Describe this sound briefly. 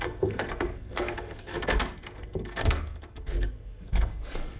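A door being unlocked and opened: a series of clicks and rattles from a key in a cylinder lock and a metal lever handle, with glove and clothing rustle.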